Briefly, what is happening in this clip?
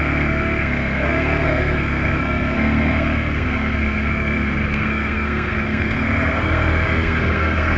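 An off-road vehicle's engine running under way, its pitch rising and falling a little with the throttle.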